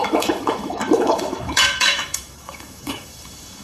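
Soda being slurped and bubbled through a straw in a glass of foamy soda, with a few sharp clicks mixed in; it stops about two and a half seconds in.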